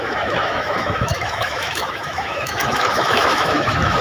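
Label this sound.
water lapping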